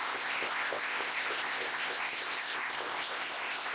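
A group of people applauding steadily, many hands clapping at once.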